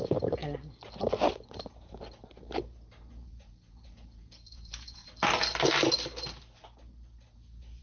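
Rustling and handling noise close to the microphone: a few short rustles and clicks, then a loud rustle lasting about a second around the middle.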